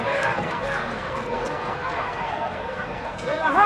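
Men's voices shouting and calling out on the pitch of a football match. Near the end a loud, drawn-out yell rises, holds and falls as the goal is celebrated.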